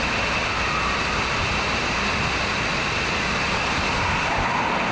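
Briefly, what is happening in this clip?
Steady rushing of lazy-river water, with spray and falling water splashing onto the river, heard as a continuous even noise.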